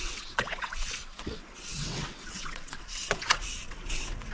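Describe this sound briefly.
Water lapping against a small boat on a river, with scattered light clicks and knocks.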